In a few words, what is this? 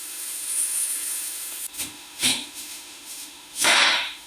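frozen vegetables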